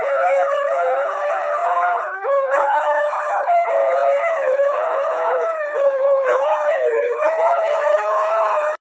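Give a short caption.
Dogs howling together in long, wavering howls, several pitches overlapping.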